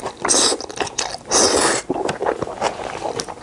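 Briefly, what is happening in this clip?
Close-miked eating of jjajang noodles in black bean sauce: continuous wet chewing and smacking.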